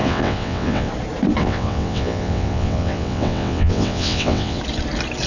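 Bowls being handled with small knocks and a dull thump about three and a half seconds in, then seasoned ice water with jerky spices and cure being poured from a bowl onto ground venison, splashing and dribbling.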